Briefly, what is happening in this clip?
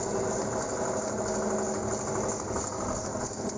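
Automatic spice-powder pouch packing machine running at a steady 90 packs a minute. Its pneumatic sealing jaws and auger filler make a continuous fast mechanical clatter over a steady motor hum.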